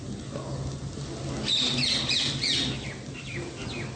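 A bird chirping: a quick run of several short, falling chirps about a third of the way in, over a faint low background.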